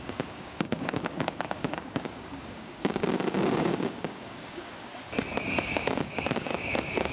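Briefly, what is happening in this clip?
Aerial fireworks display: a dense, irregular string of bangs and crackling shell bursts.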